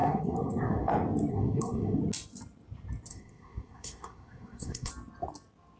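Pomegranate seeds being picked out of the fruit by hand and dropped into a plastic container: a run of small clicks and squishy cracks, the two loudest near the start. A low background hum stops about two seconds in.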